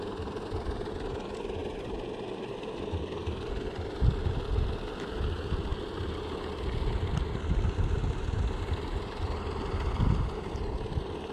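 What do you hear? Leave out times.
Paddlewheel pond aerators running, a steady motor hum over the churning of water.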